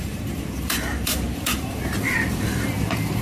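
A large knife chopping tuna flesh into chunks on a wooden log chopping block: a handful of sharp chops at uneven spacing, three of them in quick succession in the middle. A steady low rumble runs underneath.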